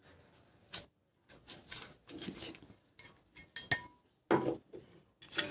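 Toothbrush scrubbing the removed burner body of an LPG gas stove in short, scratchy strokes, with light metallic clinks as the part is handled. A sharp clink about three and a half seconds in is the loudest sound.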